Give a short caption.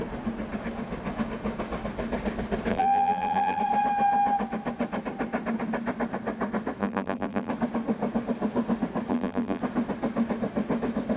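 BR Standard Class 9F steam locomotive working a goods train, its exhaust beating in a steady rhythm and getting louder as it approaches.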